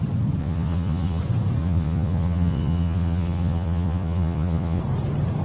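Wind rumbling on the microphone outdoors, a steady low buffeting, with a few faint short high chirps about midway and near the end.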